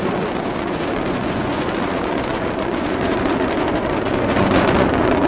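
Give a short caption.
Space Shuttle Discovery's solid rocket boosters and main engines during ascent.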